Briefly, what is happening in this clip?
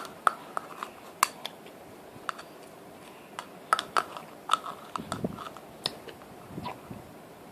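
Plastic spoon tapping and scraping inside a clear plastic cup, an irregular string of sharp clicks and knocks, some with a short ring.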